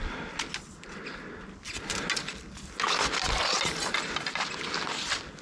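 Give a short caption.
Footsteps and rustling of someone walking.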